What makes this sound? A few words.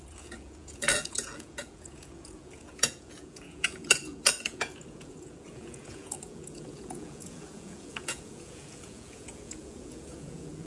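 fork on plate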